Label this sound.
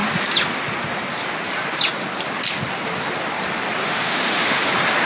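animal chirps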